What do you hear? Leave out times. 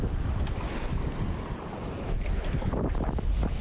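Wind buffeting a GoPro's microphone in a loud, steady rumble, with sea waves washing in underneath.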